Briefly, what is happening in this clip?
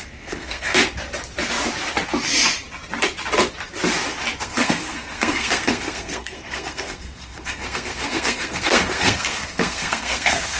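Cardboard shipping box being slit open with a knife and its flaps pulled apart: irregular scraping and rubbing of blade and fingers on packing tape and cardboard, with a few sharp clicks.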